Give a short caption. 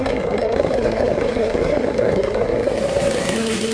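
SCAG Giant-Vac walk-behind leaf vacuum running.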